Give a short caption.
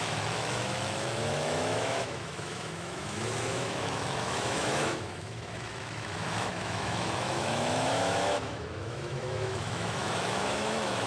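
Several stock trucks' engines revving hard at once, their pitch climbing and falling over and over as the drivers floor it, back off and floor it again.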